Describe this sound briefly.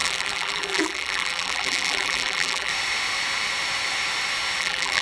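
Electric heat gun blowing steadily with a hissing fan noise and a faint high whine, heating the engine case around the bearing retainer bolt to loosen its Loctite.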